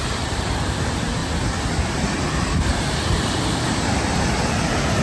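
Steady rushing roar of a waterfall, with one short thump about two and a half seconds in.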